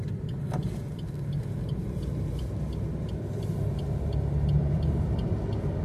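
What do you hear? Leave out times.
Car driving, heard from inside the cabin.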